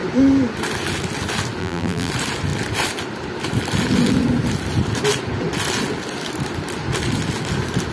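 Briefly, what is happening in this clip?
Plastic snack packet crinkling in a small child's hands in short sharp bursts, over a steady low background noise.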